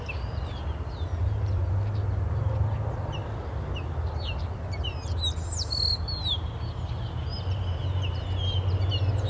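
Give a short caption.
A chorus of bay-winged cowbirds singing: many overlapping chirps and whistled phrases, each bird at its own pace, over a faint low hum.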